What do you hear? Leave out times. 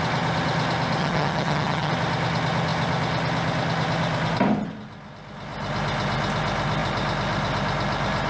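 The six-cylinder turbo diesel (Mack EM6-285) of a 1985 Mack DM600 dump truck, idling steadily.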